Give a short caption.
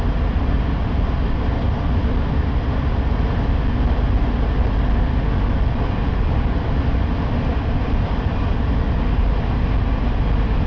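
Steady running rumble of a passenger train heard inside the carriage while moving.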